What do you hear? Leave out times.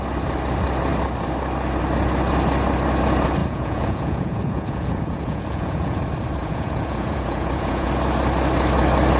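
1999 Mack CL713 logging truck's diesel engine running steadily while it drives the loader crane's hydraulics as the boom is swung and folded.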